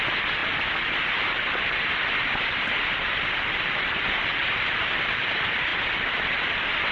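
Steady radio static hiss on the Mercury capsule's open air-to-ground radio channel, cutting in abruptly and carrying no voice: no reply is coming through to the astronaut's call.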